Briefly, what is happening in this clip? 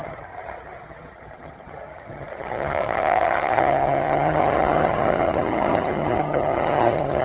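Lada Niva engine revving under load, its pitch rising and falling as the car climbs steep dirt banks.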